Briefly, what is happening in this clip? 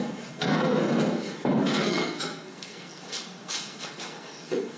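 Chrome steel rear bumper of a Ram pickup clanking and knocking as it is worked loose and pulled off the hitch.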